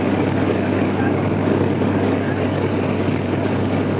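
Propeller airliner's engines running steadily, heard inside the passenger cabin: a constant low propeller hum under an even rushing noise.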